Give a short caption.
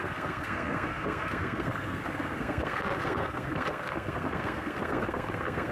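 Steady wind rushing over the microphone of a camera carried on a moving bicycle.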